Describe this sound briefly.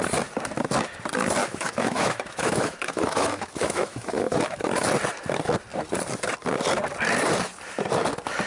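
Boots crunching through wind-packed snow crust at a steady walking pace.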